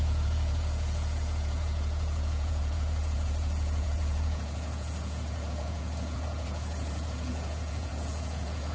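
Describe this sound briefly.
Automatic gantry bus washing machine running its rotating brushes along a coach.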